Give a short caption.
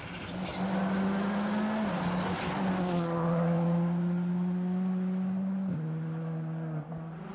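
A Škoda Fabia R5 rally car's turbocharged four-cylinder engine at full throttle. The pitch climbs through each gear and drops at each upshift, several times over. Loud tyre and gravel noise rises as the car passes.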